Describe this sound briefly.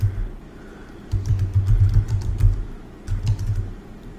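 Typing on a computer keyboard: a run of keystroke clicks with a low thud to each, in three spells broken by two short pauses.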